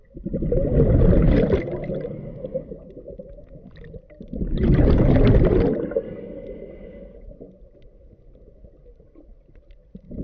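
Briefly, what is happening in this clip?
Scuba diver breathing through a regulator underwater.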